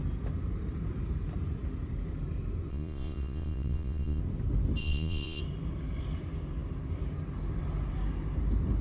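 City road traffic heard from a moving vehicle: a steady low rumble of engines and road noise, with a vehicle horn honking briefly about five seconds in.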